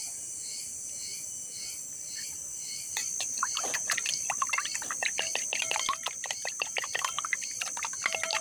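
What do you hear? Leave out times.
Metal spoon beating eggs in a ceramic bowl.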